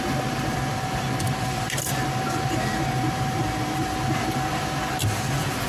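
Two sharp plastic clicks, about three seconds apart, as the hotend's small wire connector is handled and plugged into the print-head circuit board, over a steady low hum with a faint steady whine.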